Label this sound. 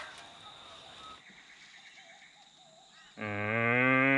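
deer call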